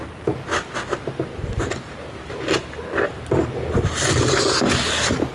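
Hands handling a cardboard-and-tape model submachine gun: scattered light clicks and taps of cardboard parts, then a longer scraping rustle of cardboard about four seconds in.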